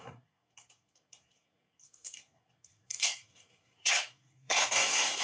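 Clear packing tape being peeled off its roll: a few short rips as the end is freed, then one longer pull of tape near the end.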